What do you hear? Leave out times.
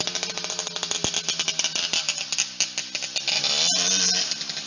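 Jawa 50 Pionýr moped's 49 cc two-stroke single-cylinder engine ridden hard off-road, revving up and easing off again and again, its note rising and falling. The throttle drops back briefly a few times.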